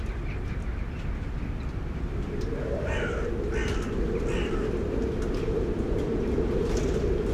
Strong wind, gusts to 70 km/h. I have found some place to hide my mics...